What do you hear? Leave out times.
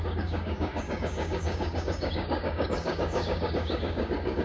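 A steam locomotive hauling a train approaching along the line, its steady rumbling growing gradually louder as it draws nearer.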